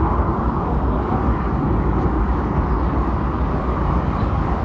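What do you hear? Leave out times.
Steady open-air noise of wind on the microphone and traffic on a highway beside the railway.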